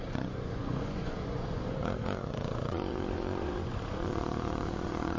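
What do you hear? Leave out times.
Motorcycle engine running on the road, its pitch rising and falling several times as the rider accelerates and shifts gears, over a steady low wind rumble on the helmet-mounted microphone.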